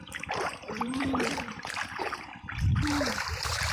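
Water splashing in a shallow muddy river, a run of short irregular splashes that grow louder near the end.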